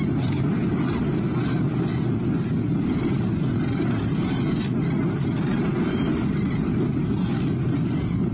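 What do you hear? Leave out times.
A John Deere farm tractor's diesel engine running steadily at close range as it drives slowly across the field, a low, even rumble.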